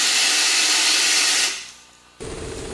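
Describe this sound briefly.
Sand running from a rotary scalpel gravimetric feeder into a container.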